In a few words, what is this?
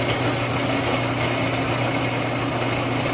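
die grinder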